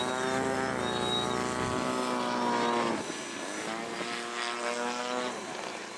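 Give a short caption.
Radio-controlled model airplane engine and propeller buzzing through low passes.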